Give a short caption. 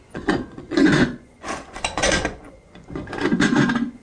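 Kitchen clatter from putting a kettle on for tea: an enamel kettle and its lid being handled.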